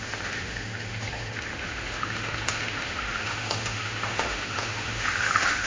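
Chicken breast sizzling in hot seed oil in a frying pan, with scattered pops and crackles as the very moist meat gives off liquid. The sizzle grows louder near the end.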